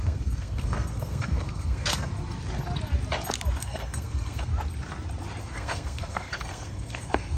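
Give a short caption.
Outdoor ambience: scattered distant voices and short clicks and knocks over a steady low rumble.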